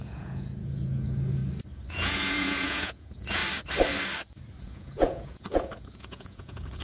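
Cordless 12 V drill running in short bursts, boring a bolt hole through a wooden motor mount. The first burst, about a second long, is the loudest.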